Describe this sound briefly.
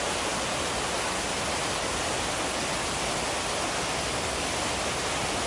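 River water rushing and splashing over and between a row of stepping stones, a steady, unbroken rush.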